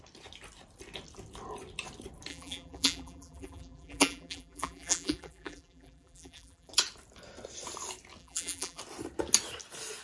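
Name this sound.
eating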